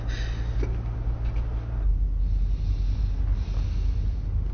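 Heavy breathing and sniffing over a low, steady room hum, which shifts about two seconds in.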